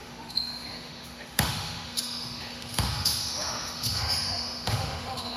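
Volleyballs being struck and bouncing on a wooden gym floor: three loud smacks, about every second and a half, with a few softer ones between. Short high squeaks and voices go on in the background.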